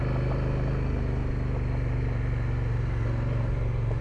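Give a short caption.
Honda CRF1000 Africa Twin's parallel-twin engine running steadily under way on a gravel road.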